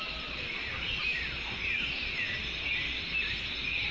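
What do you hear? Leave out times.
Dense chorus of many birds chirping over a steady hiss.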